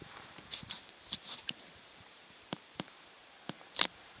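Scattered light clicks and knocks: small ticks in the first two seconds, a few sharper knocks, then the loudest, a sharp knock, about four seconds in.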